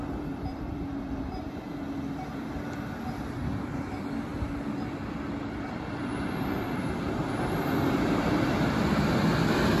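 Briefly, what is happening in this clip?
Fire trucks' diesel engines running as they pull out of the station, with a steady low hum.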